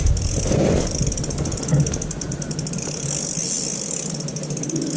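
Fishing reel's drag clicking rapidly as a hooked lake trout pulls line, after two dull knocks about one and two seconds in. The drag is set too light for the fish.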